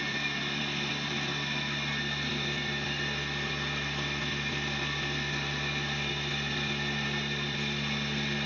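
Steady hum and whir of running flour-mill (atta chakki) machinery: an electric motor and belt drive turning at constant speed, with a fine mechanical rattle over it.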